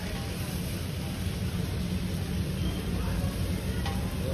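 Thin rounds of onion batter sizzling steadily on a large hot flat griddle, over a steady low rumble.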